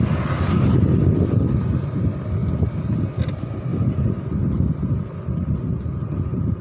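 Riding noise from a handlebar-mounted camera on a moving bicycle: a low, fluctuating rumble of wind on the microphone and road noise, with street traffic around. A single sharp click comes about three and a half seconds in.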